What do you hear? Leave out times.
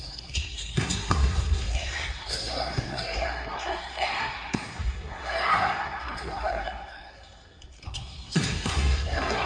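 Volleyball rally in a gymnasium.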